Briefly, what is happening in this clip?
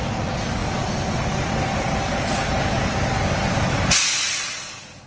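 Diesel semi-truck tractor idling steadily.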